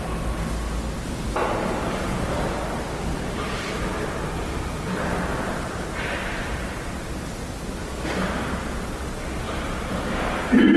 Župné námestie, Bratislava-Staré Mesto, Slovakia - Kostel sv. Štefana Uhorského
Interiér kostela, zvenku jsou slyšet kluci na skejtbordech
Bratislava, Slovensko, 16 February 2022, ~17:00